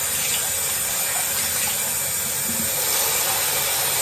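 Kitchen tap running steadily into a saucepan of new potatoes as they are washed, a continuous hiss of water that cuts off suddenly at the end when the tap is turned off.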